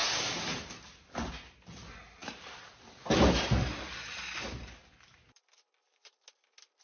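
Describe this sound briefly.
Cardboard box and foam packing rustling and scraping as a foam-wrapped e-bike is hauled out of its shipping box.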